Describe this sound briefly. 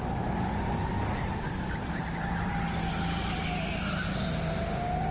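Go-kart's motor heard from the driver's seat, its pitch rising and falling in long sweeps as it speeds up on the straights and slows for the corners, with short bursts of tyre squeal in the turns.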